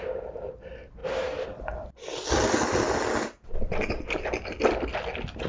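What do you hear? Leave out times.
Close-up crunchy chewing of red-pepper-seasoned green vegetables, many quick crunches in a row.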